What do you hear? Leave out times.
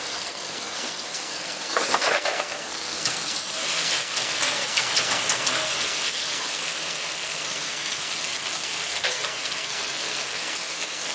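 Spaghetti sizzling in a hot frying pan as it is tossed and stirred with vegetables and oil, a steady hiss that swells into louder bursts of sizzling several times.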